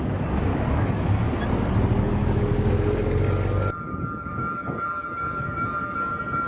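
Loaded freight train of covered hopper wagons rolling past over street-level track, a dense rumble with a low diesel drone. After a cut about three and a half seconds in, a GE C30-7 diesel locomotive approaches slowly with its engine running and a steady high-pitched tone held over it.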